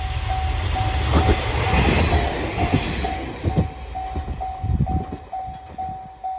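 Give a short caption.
A level-crossing warning bell rings steadily while a train approaches along the electrified line and passes.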